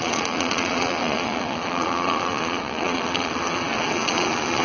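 Steady hiss of snow-making machines spraying artificial snow onto the ski jump's landing slope.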